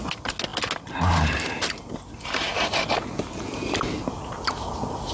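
Close eating sounds of a person biting and chewing boneless jokbal (braised pig's trotters), with scattered sharp clicks and scrapes of food and packaging being handled. A brief low hum comes about a second in.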